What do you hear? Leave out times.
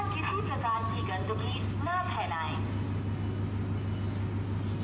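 DEMU (diesel-electric multiple unit) train's diesel engine running with a steady low hum under scattered voices.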